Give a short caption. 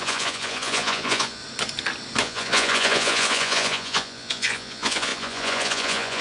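Plastic bag of dried pappardelle pasta being handled, crinkling and rustling, with the dry pasta clicking and rattling inside in irregular bursts.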